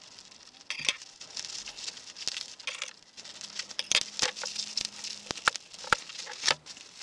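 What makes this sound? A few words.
plastic bag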